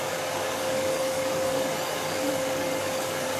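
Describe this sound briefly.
Vacuum cleaner running steadily: a loud rushing air noise with a steady whine.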